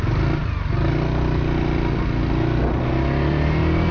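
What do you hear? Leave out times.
Yamaha XSR125's single-cylinder four-stroke engine running steadily while riding.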